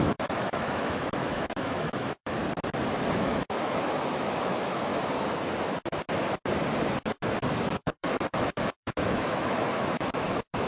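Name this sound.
ocean surf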